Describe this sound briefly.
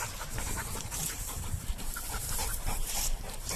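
A large dog panting close up while gnawing a leather soccer ball, with a steady run of irregular clicks and scrapes from its teeth and mouth on the ball.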